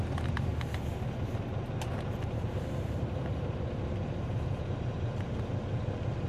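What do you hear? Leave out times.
On board a NABI 416.15 transit bus: its Caterpillar C13 ACERT diesel engine running with a steady low drone.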